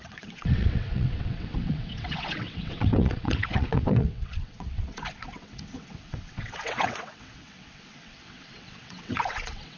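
Handling noise on a fishing kayak: irregular thumps and knocks against the hull with a few sharp clicks, heaviest in the first half and quieter near the end.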